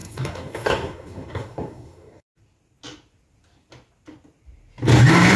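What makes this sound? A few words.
blender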